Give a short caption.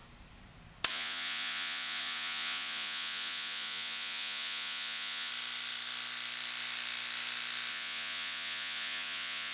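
A few sharp clicks.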